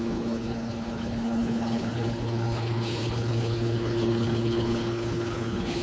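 Hydraulic power unit of a scrap-metal baler running: electric motors and hydraulic pump giving a steady mechanical hum, whose tone shifts slightly about two seconds in.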